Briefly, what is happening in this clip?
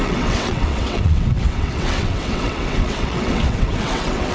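A long freight train of bogie hopper wagons rolling past close by: a steady heavy rumble with the repeated clack of wheels striking rail joints.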